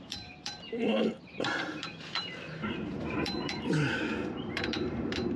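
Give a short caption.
Click-type torque wrench breaking over as flywheel bolts are tightened to 74 foot-pounds: a series of sharp metallic clicks, with clinks of the socket going onto each bolt in turn.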